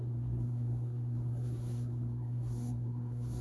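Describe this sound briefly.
A steady low hum, with a few faint soft rustles of wool yarn being drawn through crocheted stitches by a tapestry needle.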